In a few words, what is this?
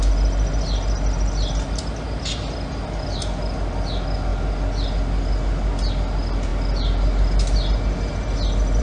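locomotive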